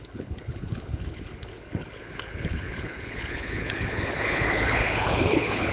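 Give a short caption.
A vehicle passing by.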